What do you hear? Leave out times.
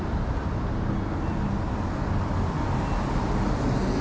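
Steady city street traffic noise.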